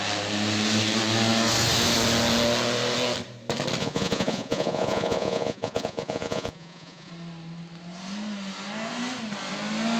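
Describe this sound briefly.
Race cars accelerating hard past on a wet road, engines revving up and dropping back at each gear change. Several separate passes follow one another, each cut off abruptly.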